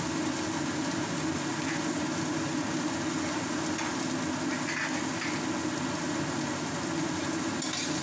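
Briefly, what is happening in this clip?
Vegetables frying in oil in a wok while metal tongs stir, scrape and tap against the pan, with a steady low hum underneath.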